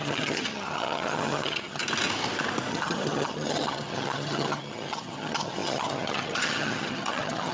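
BMX bike clattering on hard ground: a run of sharp, irregular clacks and knocks, several a second, busiest in the middle stretch.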